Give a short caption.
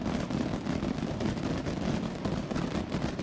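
Massed firework rockets (voladores) exploding in a dense, unbroken barrage, the bangs running together into a continuous loud rumble.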